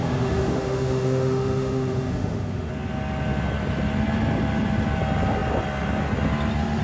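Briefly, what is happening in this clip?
Snowmobile engine running at a steady cruising speed, heard from aboard the sled, its pitch wavering slightly with the throttle.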